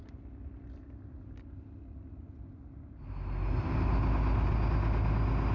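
Boat engine running, heard from on board with water rushing past the hull. It is fairly quiet at first, then much louder from about three seconds in, with a faint high whine that slowly rises.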